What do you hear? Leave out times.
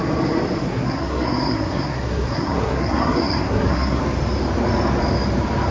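Jet airliner passing overhead: its engines make a rumbling roar that builds steadily in loudness, with a faint whine slowly falling in pitch.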